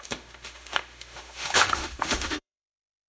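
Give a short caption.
Vacuum-sealed beef packages being handled and set into a chest freezer.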